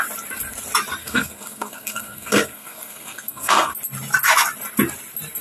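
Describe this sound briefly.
Steel spoon stirring jaggery into simmering semolina in a saucepan, scraping and clinking against the pan at irregular moments, with a few sharp knocks.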